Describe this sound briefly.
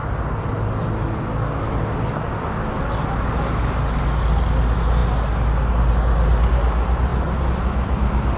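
Steady traffic noise from a busy multi-lane road, with cars, vans, jeepneys and motorcycles passing.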